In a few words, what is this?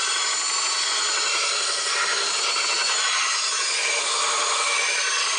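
belt file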